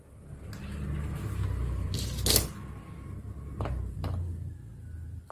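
Soldering iron and a metal pick clicking and scraping against the metal contacts on an LED bulb's cap while the old driver's wire is desoldered. The loudest scrape comes about two and a half seconds in, with a few lighter clicks after it, over a low uneven rumble.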